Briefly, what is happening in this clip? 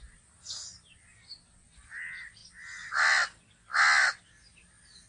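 House crow cawing in short runs of harsh caws.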